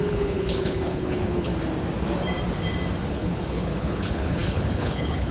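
Metro train running on the elevated line at the station: a steady low rumble, with a motor whine that slowly drops in pitch and fades over the first two seconds.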